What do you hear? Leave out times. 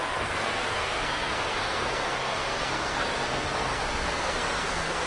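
Steady, even wash of surf breaking on a sandy beach, mixed with wind noise on the microphone.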